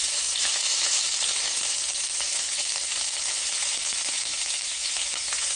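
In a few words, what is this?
frying food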